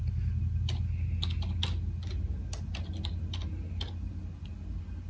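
Computer keyboard keys tapped in an irregular run of light clicks as a login password is typed, thinning out in the last second or so, over a steady low hum.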